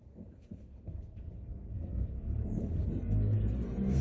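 Sapporo streetcar pulling away from a stop: a low rumble from the tram builds steadily as it gathers speed, with a steady hum joining in about three seconds in. A short hiss comes near the end.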